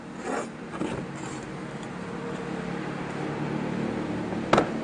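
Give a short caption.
A low motor hum that grows steadily louder.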